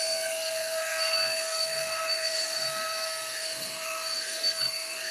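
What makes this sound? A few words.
vacuum cleaner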